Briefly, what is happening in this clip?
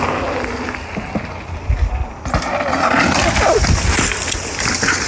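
Mountain bikes on dirt trails: tyres rolling and rattling over the dirt.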